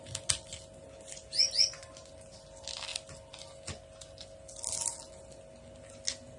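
Pomelo being peeled by hand: faint, scattered tearing and crackling as the pith and segment membranes are pulled apart, over a steady faint hum.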